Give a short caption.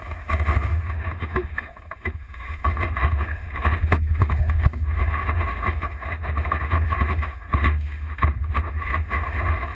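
Muffled wind buffeting and water rushing against a stand-up paddleboard as it glides, heard through a board-mounted action camera's sealed housing, with a heavy low rumble and the splash of paddle strokes.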